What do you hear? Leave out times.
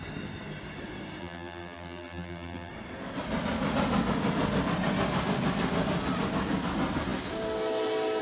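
Train sounds from clips cut together.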